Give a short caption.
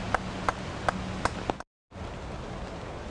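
Mallet striking a chisel cutting into a living tree trunk.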